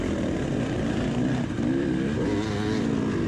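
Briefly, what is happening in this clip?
Dirt bike engine revving up and down in short bursts on a slow, technical rock climb.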